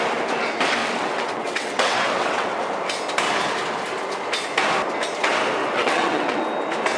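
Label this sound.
forging hammer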